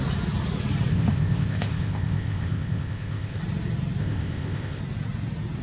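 A motor engine running steadily with a low hum that slowly gets fainter.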